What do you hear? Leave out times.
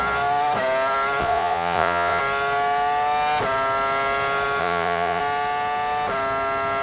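Ferrari V10 Formula 1 engine heard from the onboard camera, screaming up through the gears with quick upshifts, each marked by a sharp drop in pitch.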